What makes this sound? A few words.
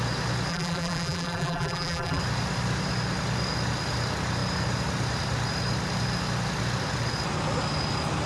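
engine idling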